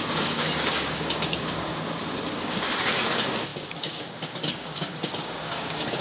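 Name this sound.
scissors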